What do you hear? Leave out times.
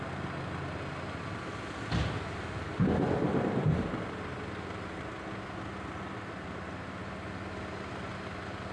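Heavy diesel engines of a Volvo FH16 tipper truck and an asphalt paver running steadily at low revs.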